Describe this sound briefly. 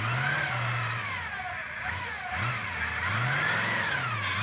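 Early Ford Bronco's engine revving up and down over and over as it crawls over rocks on a steep trail.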